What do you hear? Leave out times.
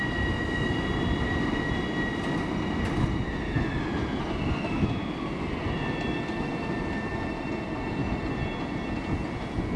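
Long Island Rail Road electric multiple-unit train passing close by, wheels clacking over the rail joints.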